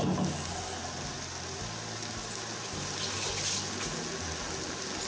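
Okra in masala sizzling steadily in a steel kadai on a gas burner.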